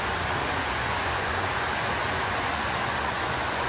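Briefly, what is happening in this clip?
Steady rushing of flowing creek water below a dam, an even hiss with no breaks.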